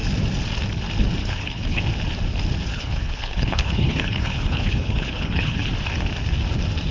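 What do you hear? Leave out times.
Wind buffeting the microphone over the uneven rumble and rattle of a mountain bike riding a muddy forest trail.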